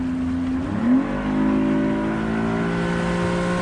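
Motorboat engine running, then throttled up about a second in, with a quick rise in pitch. Its pitch keeps climbing slowly as the boat gathers speed.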